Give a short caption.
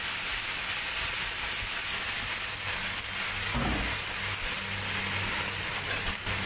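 Hot steel wok sizzling and hissing as water hits the fried meat and spice paste. A metal ladle stirs and clinks against the wok several times.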